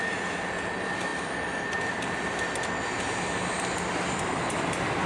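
GE diesel-electric freight locomotives approaching and running past, with a steady high whine that fades out a little past halfway, getting louder near the end as the lead unit comes alongside.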